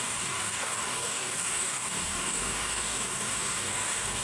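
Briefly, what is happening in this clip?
Large sawmill band saw running unloaded, a steady machine noise with a high hiss, while no log is being cut.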